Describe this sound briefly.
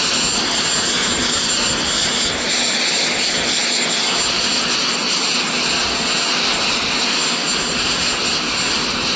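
Jet aircraft turbine running steadily: an even rush of noise with a thin, steady high whine over it.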